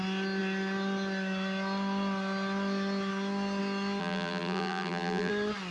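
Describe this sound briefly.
Two-stroke chainsaw running at full throttle cutting wood, its pitch climbing slowly through a long first run.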